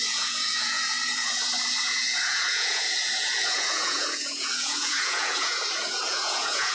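An ATV being ridden at speed over sand: a steady, loud rush of wind and tyre noise, with the engine's steady tone faintly underneath.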